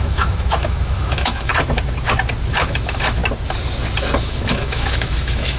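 Light metallic clicks and ticks, irregular and about two or three a second, as a bolt is worked into a Honda J35 V6's engine mount by hand and tool, over a low steady hum.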